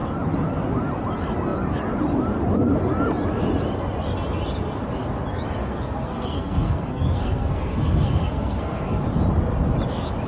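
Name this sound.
jet engine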